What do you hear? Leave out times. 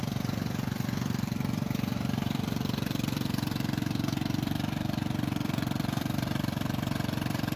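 Engine of an old riding garden tractor running steadily as the tractor drives along.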